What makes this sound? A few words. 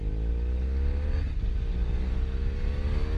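motorcycle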